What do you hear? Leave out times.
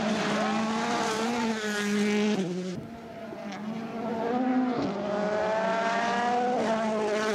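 World Rally Cars' 1.6-litre turbocharged four-cylinder engines revving hard at speed on gravel stages, the pitch rising and falling through gear changes as cars approach and pass. The sound jumps abruptly between passes several times.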